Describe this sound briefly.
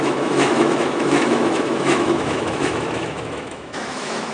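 A machine running steadily.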